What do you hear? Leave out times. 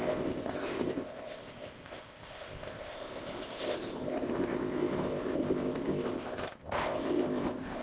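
Snowboard base and edges scraping and chattering over icy snow, a continuous rough hiss that swells and eases in long waves as the board turns.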